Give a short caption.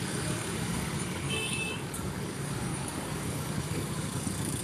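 Street traffic: motorcycles and cars passing steadily.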